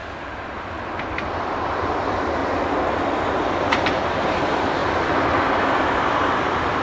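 Jet airliner engine noise, a broad rushing sound that swells about one and a half seconds in and then holds, as the aircraft passes. A few short ticks sit on top of it, the sharpest a quick double tick midway.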